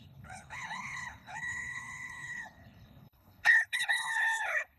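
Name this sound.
rooster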